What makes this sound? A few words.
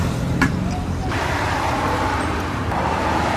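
traffic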